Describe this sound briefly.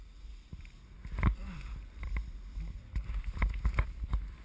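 Skis swishing and scraping through wet, heavy slushy snow on a steep descent, with wind rumbling on the camera's microphone.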